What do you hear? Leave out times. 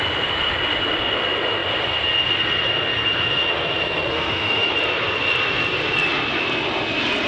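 Four Soloviev D-30KP turbofans of an Ilyushin Il-76MD at takeoff power as it lifts off and climbs past.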